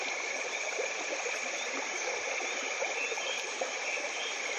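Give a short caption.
A steady, even rushing noise that starts abruptly.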